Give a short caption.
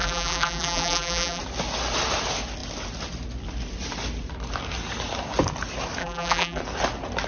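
Crinkling and rustling of a Popeyes chicken sandwich's paper wrapper bag being handled and opened.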